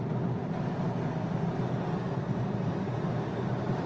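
Steady low engine and exhaust drone with tyre and road noise inside the cabin of a 2008 Hyundai Tiburon cruising at highway speed; the car is fitted with a Magnaflow cat-back exhaust and a K&N intake.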